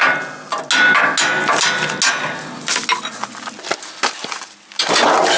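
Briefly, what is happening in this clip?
Irregular metal clanks, clinks and scrapes of a snow plow's steel mounting pin and bracket being worked by hand and with a steel pry bar, with a few short squeaks.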